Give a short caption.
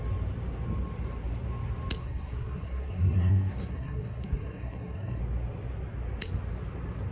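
Bonsai scissors cutting the long roots of an apple tree's root ball.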